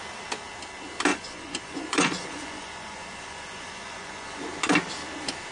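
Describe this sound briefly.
A few sharp, irregular mechanical clicks from a rotary microtome being worked as the paraffin block in its holder moves past the knife.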